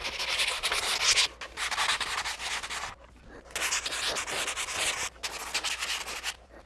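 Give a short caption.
A 60-grit sanding block scrubbing the epoxy-coated wood of a kayak seat, with fast, even strokes cutting back the fish-eye dimples.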